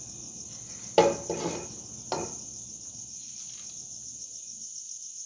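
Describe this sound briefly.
A metal serving spoon knocks and scrapes against a stew pot and a ceramic plate while stewed liver is dished out, in a few separate clinks with two short clusters. Under it runs a steady high-pitched chirring drone.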